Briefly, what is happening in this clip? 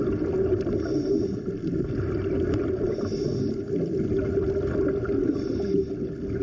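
Underwater ambience picked up through a waterproof camera housing: a steady, loud low rumble of water noise.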